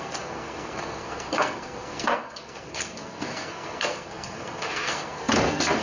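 Footsteps and knocks on wooden boat decking as people step down and walk across it: a handful of separate thuds, the loudest about one and a half seconds in and again around five and a half seconds in.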